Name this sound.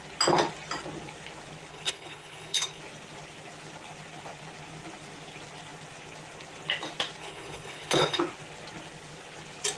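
stirring wok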